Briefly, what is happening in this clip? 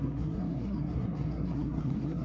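City bus running, heard from inside the passenger cabin: a steady drone of engine, drivetrain and road noise with a constant hum tone.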